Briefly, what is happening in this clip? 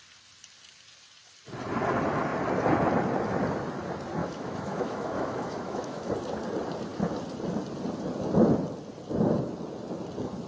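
Rain hissing faintly.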